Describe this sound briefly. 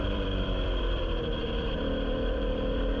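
Onboard sound of a Formula Vee's 1200 cc air-cooled Volkswagen flat-four engine running hard under racing load, its pitch climbing slowly.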